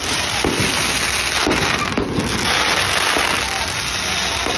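Fireworks going off: about six sharp bangs at irregular intervals of roughly half a second to a second, over a hissing crackle that swells around the middle.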